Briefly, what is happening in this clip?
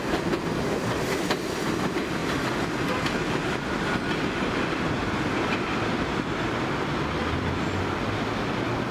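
Bombardier R62A subway train pulling out of an elevated station and running past, a loud, steady rumble of its wheels on the elevated track with scattered clicks.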